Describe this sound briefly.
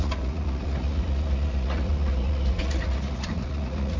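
Crawler excavator's diesel engine running steadily as it loads dirt and broken asphalt into a dump truck, with occasional knocks.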